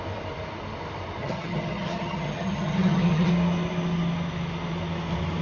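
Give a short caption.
Class 323 electric multiple unit running.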